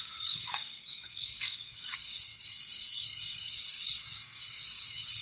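Night insects, crickets among them, chirping in a steady high chorus, with short chirps repeating about twice a second.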